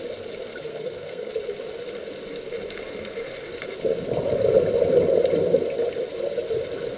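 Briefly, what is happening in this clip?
Scuba exhalation bubbles from a diver's regulator, heard underwater: a steady low rushing.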